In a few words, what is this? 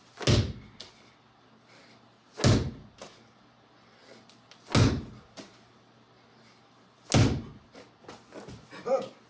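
medicine ball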